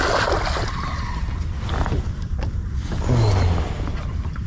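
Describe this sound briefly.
Steady wind and water noise around an open fishing boat, with brief rustling and knocking from handling the rod while a small hooked bass is played.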